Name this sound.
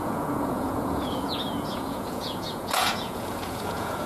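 air pistol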